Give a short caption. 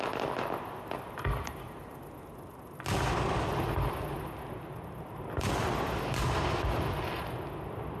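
Aerial firework shells bursting in an irregular stream of loud booms and crackles, often several in quick succession, each bang trailing off in a fading echo.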